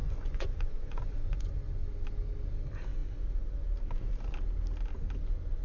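A car driving in slow, busy traffic: its engine and road noise make a steady low rumble, with scattered small clicks and creaks.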